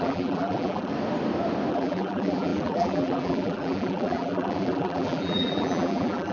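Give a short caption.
Laminar flow cabinet blower running with a loud, steady rush of air, with a few light clicks and knocks from tubes being handled on the work surface.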